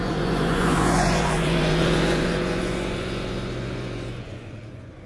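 Moto Morini 6½'s 650cc parallel-twin engine running at a steady low speed while riding, heard from on the bike. A rush of wind and road noise swells over it about a second in, then fades away.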